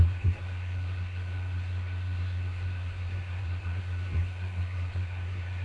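Steady low electrical hum and hiss with a faint high tone held above it; a brief soft sound just after the start and a faint tap a little past the middle.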